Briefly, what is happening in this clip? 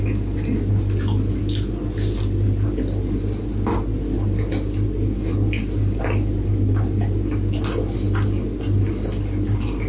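Close-up eating sounds: chewing and small wet mouth clicks while picking at pizza.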